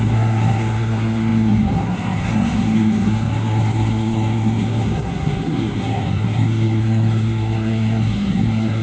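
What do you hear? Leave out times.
Engine of a Bobcat stand-on zero-turn mower running steadily at mowing speed.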